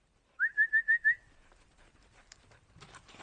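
A person whistling a quick run of five short, rising notes about half a second in. Footsteps begin faintly near the end.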